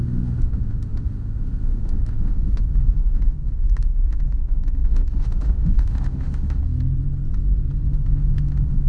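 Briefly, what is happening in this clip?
Ford Explorer engine heard from inside the cab, pulling slowly over a rough, muddy off-road track.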